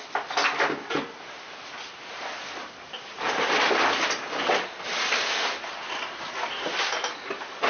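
Scraping and rustling handling sounds with a few light clicks, in irregular bursts, the longest about three and a half seconds in.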